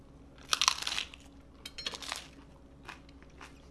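A person bites into a crisp tortilla tostada loaded with toppings. There is a loud crunch about a second in and another just after two seconds, followed by smaller crunches of chewing.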